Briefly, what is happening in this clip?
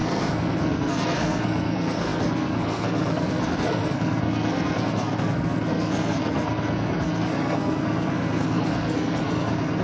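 Small open boat's engine running steadily under way, a constant low hum, mixed with the rushing and splashing of water along the hull.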